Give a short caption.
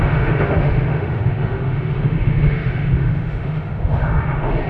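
Distant steam locomotive working up the grade toward the line.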